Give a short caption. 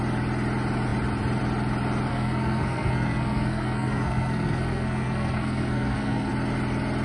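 Compact spider crane's engine running steadily at idle.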